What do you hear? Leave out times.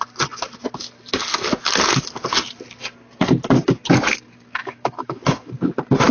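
Card-box packaging being opened and handled: irregular bursts of crinkling, tearing and tapping of wrapper and cardboard, over a faint steady hum.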